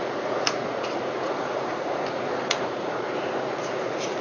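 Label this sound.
cardstock pieces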